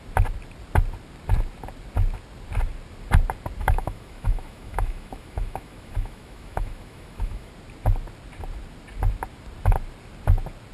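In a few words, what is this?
footsteps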